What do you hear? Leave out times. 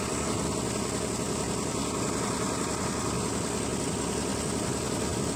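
Fiat 480 tractor's diesel engine running steadily under load, driving a tube-well water pump through its PTO shaft, line shaft and belt pulleys.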